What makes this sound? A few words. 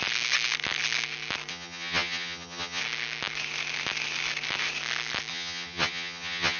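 phone line noise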